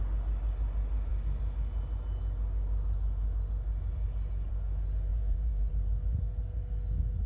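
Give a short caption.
A steady low rumble.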